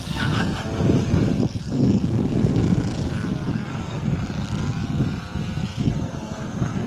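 Radio-controlled model airplane flying overhead, its motor and propeller droning, over a gusty, uneven low rumble on the microphone.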